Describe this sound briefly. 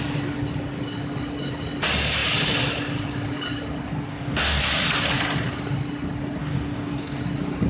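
Suppressed AAC 300 Blackout short-barrelled rifle firing Gemtech 187-grain subsonic rounds.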